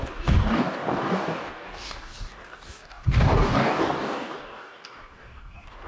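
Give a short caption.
Stand-up paddleboard paddle strokes in river water: several swelling swishes of the blade pulling through the water.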